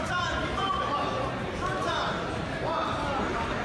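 Indistinct voices of spectators calling out in a large school gymnasium.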